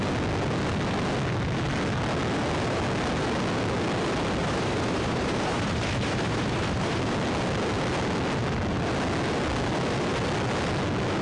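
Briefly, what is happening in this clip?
Hurricane-force wind and driving rain: a steady, very loud rush that overloads the recording.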